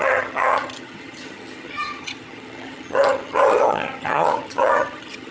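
A dog barking in short, separate barks: two close together near the start, then a run of about five starting about three seconds in.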